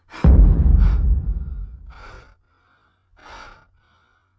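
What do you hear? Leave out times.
A woman breathing hard from exertion.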